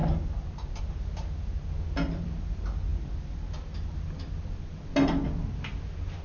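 Sabiem traction elevator riding up, heard from inside the car: a steady low hum from the drive machine, with sharp clicks every two to three seconds as the car passes floors. The loudest click comes a little past halfway.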